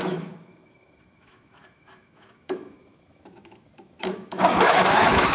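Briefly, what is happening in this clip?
Lawn tractor engine, flooded after fuel was poured into the carburettor, cranked on its starter in two bursts.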